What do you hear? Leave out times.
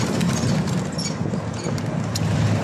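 Steady low rumble of a moving truck heard from its open back, with wind rushing over the microphone and a few short louder noises along the way.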